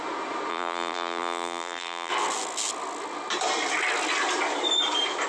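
Recorded apartment-building noises: scattered knocks, clicks and scraping over a steady hiss, with a cluster of louder knocks in the middle.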